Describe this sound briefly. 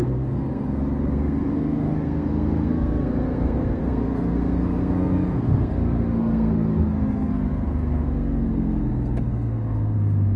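Porsche 991.2 911 GT3 RS's 4.0-litre flat-six heard from inside the cabin, running at low revs while the car moves off and cruises.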